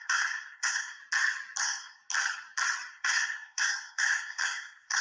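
Basketballs being dribbled on a gym floor: sharp bounces in a steady rhythm of about two to three a second, each ringing briefly off the gym walls.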